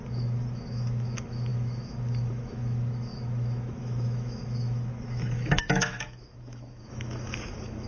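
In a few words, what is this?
hum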